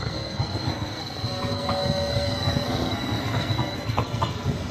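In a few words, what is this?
train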